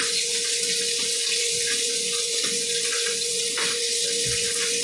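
Snapper fillets frying in butter and olive oil in a frying pan, a steady high sizzle, with a steady low hum underneath.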